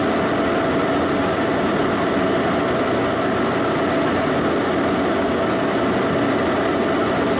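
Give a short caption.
Big Monarch engine lathe running steadily while its tool turns a taper on an 8620 steel shaft: a continuous machine drone with a steady whine over it.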